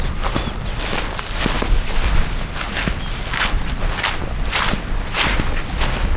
Soundscapes > Nature
footsteps marshy ground 1
walking in May in the marshy fields of the island of Foula. Recorded with a zoom H5